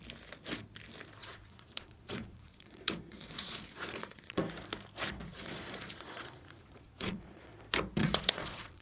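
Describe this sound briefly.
Glossy slime with small beads mixed in being squeezed, folded and stretched by hand: sticky squelching with irregular crackles and sharp clicking pops.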